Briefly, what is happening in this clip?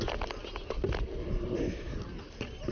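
Stunt scooter rolling on concrete, heard from a GoPro mounted on the rider: a steady low rumble of wheels and wind on the microphone, with several sharp clacks from the deck and wheels.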